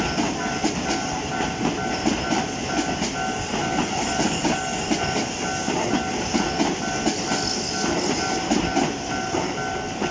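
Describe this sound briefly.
Japanese level-crossing warning bell ringing continuously with a pulsing two-tone ring.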